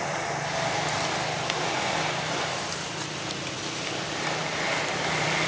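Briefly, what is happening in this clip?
Steady background hiss with a low droning hum, typical of distant motor traffic.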